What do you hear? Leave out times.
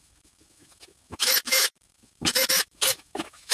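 Makita 18V cordless drill-driver running into plywood in short trigger bursts.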